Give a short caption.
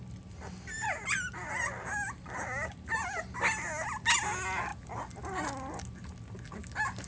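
A litter of newborn Small Münsterländer puppies, 12 days old, whimpering and squealing in many high, wavering squeaks that overlap, with quick clicking noises as they nuzzle and mouth at a hand.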